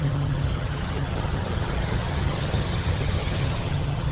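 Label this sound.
wind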